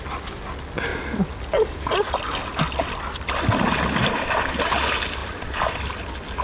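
Water splashing and sloshing as a person wades through a shallow pond and scoops at the water with his hands, in scattered short splashes.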